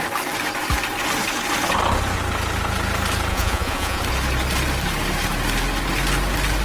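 Small electric motor of a toy tractor driving the spinning spiral-coil reel of its harvester header, a steady whirring. About one and a half seconds in there is a short louder burst of noise and a deeper hum sets in and carries on.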